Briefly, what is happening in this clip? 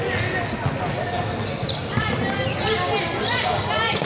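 A basketball being dribbled on a hardwood gym floor during a game, with indistinct shouting and talking from players and spectators, echoing in a large gym.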